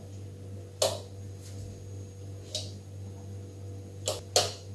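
Wall light-switch keys clicking four times: about a second in, near the middle, and a quick pair near the end, over a faint steady low hum.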